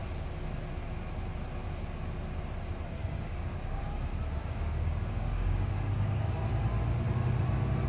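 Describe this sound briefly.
Volvo B9TL double-decker bus heard from inside the lower-deck cabin: its six-cylinder diesel engine and Voith automatic gearbox make a steady low drone.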